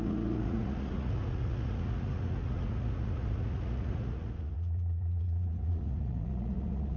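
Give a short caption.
Air-cooled VW SP2 flat-four engine with dual 40 carburettors and a stainless exhaust, heard from inside the cabin while driving. The revs fall early on.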